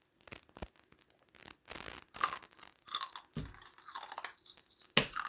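Close-miked chewing and crunching of fried chicken wings, in irregular bursts, with a few sharp clicks and knocks in between.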